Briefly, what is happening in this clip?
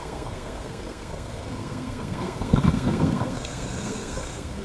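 Scuba diver's breathing heard underwater through the regulator.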